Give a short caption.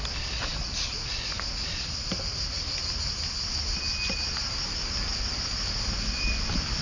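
Steady, high-pitched insect drone, the shrill chorus of cicadas or crickets, over a low rumble.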